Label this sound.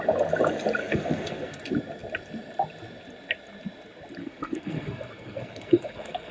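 scuba bubbles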